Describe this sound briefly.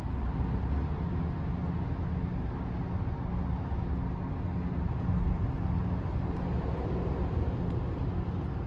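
Steady road noise inside a car's cabin while cruising at highway speed: an even low rumble of tyres and engine with a faint steady hum.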